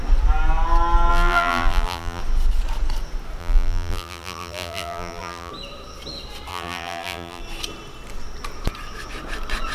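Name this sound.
cow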